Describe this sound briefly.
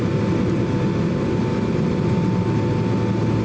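Cabin noise of a Boeing 767-300ER jet airliner taxiing: its engines' steady hum and rush with a constant whine.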